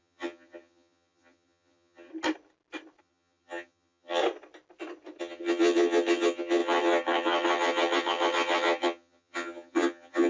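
Stainless worm-drive hose clamp being worked through its screw housing: a quick, even run of small metallic clicks, about seven a second, lasting some four seconds from just before the middle. Scattered handling clicks and taps come before and after it.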